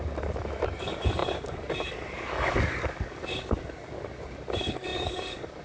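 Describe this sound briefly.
Road and engine noise of a moving car heard from inside the cabin, with two swelling whooshes of passing traffic and a few short high chirps and clicks.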